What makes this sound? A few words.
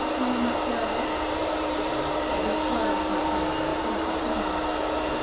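hair dryer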